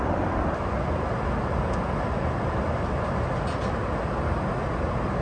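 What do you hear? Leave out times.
Steady rushing cabin noise of a Boeing 777-300ER in flight, with a few faint light clicks.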